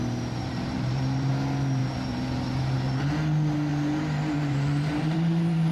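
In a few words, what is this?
diesel truck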